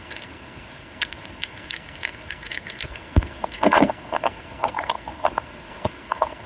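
Handling noise from a small die-cast toy car and its cardboard box: scattered light clicks and taps, with a dull thump and a quick run of louder clicks and rustles about halfway through.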